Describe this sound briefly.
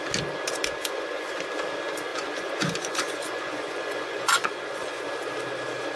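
Scattered metallic clicks, taps and clinks of a hand tool and small parts as an Allen key works the ignition coil screws out of a Poulan 2150 chainsaw.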